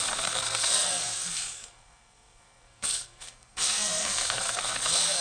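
The geared servo motors of an i-Cybie robot dog whirring and grinding as it moves. The sound comes in two bursts of about two seconds each, one at the start and one about three and a half seconds in, with a short whir just before the second.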